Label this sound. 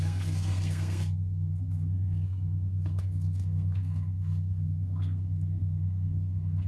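engine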